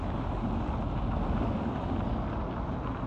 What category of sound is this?
Soundscapes > Urban